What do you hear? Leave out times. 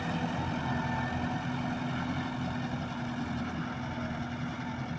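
Landini tractor's diesel engine running steadily and fading as the tractor drives away.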